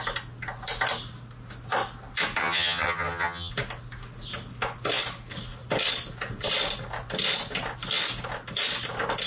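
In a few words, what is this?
ratchet wrench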